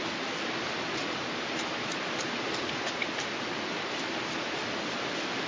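Steady rush of a creek flowing over rocks, with a few faint high-pitched ticks.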